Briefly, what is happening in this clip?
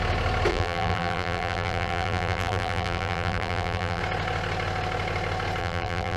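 Dodge Ram 3500 pickup truck engine running steadily while it pulls on a tow chain.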